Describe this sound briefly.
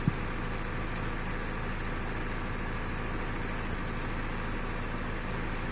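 Subaru Outback's FB25 2.5-litre non-turbo flat-four boxer engine idling steadily with the hood open, running on fresh oil and a new filter.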